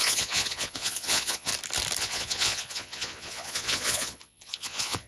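Crinkling and rustling of packaging and paper as stationery items are handled, with irregular crackles, a sharper snap about one and a half seconds in and a brief lull near the end.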